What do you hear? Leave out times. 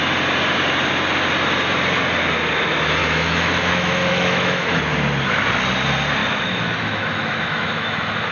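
Diesel engines of a Landini Atlantis DT85 tractor and a Mitsubishi Fuso dump truck running under heavy load as the tractor works to free the truck stuck in mud. The engine pitch rises and falls several times as they rev.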